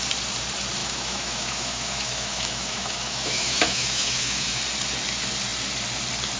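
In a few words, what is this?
frying food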